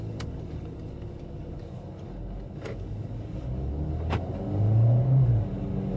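VW Touran's 1.4 TSI engine heard from inside the cabin, pulling away and accelerating: the engine note swells about four and a half seconds in, eases, then rises again near the end, with a few light clicks. It runs smoothly without the judder it had under throttle before its flywheel was replaced.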